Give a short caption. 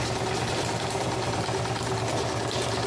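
Vintage Doll toy vertical steam engine running steadily at a fast, even beat.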